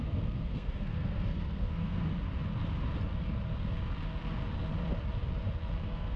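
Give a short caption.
Wind buffeting an action camera's microphone, mixed with bicycle tyre noise on asphalt, as the bike rides along a street: a loud, steady, even rush without breaks.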